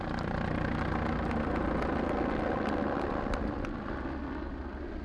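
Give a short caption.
A BO-105 helicopter flying aerobatics close overhead: the rapid chop of the main rotor blades over the twin turboshaft engines' running.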